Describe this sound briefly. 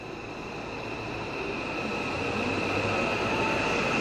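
JR West 207 series electric multiple unit pulling out of the platform and growing steadily louder as it passes. It carries a steady high whine, and lower tones rise as it picks up speed.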